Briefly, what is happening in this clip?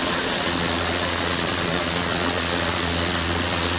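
Steady rushing of running water, even and unbroken.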